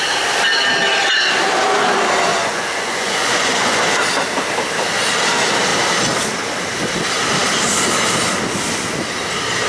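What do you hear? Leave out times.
New Jersey Transit bilevel push-pull train, led by a locomotive, passing close by: a steady rumble and hiss of steel wheels on rail, with clicks over the rail joints.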